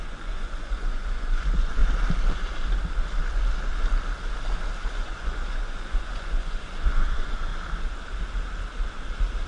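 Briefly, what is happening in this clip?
Steady rush of river whitewater heard from a raft running a rapid, with a deep rumble underneath that swells slightly a couple of times.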